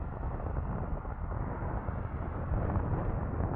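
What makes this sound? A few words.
jet airliner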